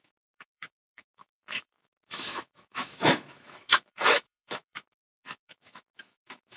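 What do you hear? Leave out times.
Eating by hand: chewing and lip smacking, with fingers mixing rice and fish curry on a plate, as a run of short wet clicks.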